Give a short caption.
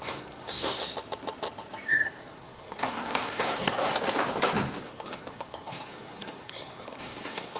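A kitten's claws scratching and rustling on a rolled-up rug as it climbs.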